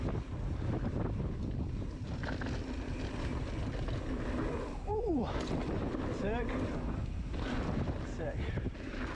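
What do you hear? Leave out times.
Wind buffeting the microphone of a mountain bike's camera at speed, mixed with tyres rolling over loose dirt and the bike rattling on a downhill trail.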